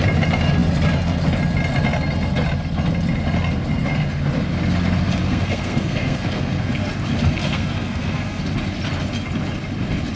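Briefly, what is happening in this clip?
John Deere 8120 tractor's diesel engine running steadily under load while it pulls a Claas large square baler, with rapid rattling and clattering from the baler over the engine.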